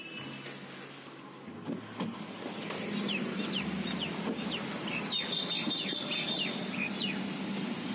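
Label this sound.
traffic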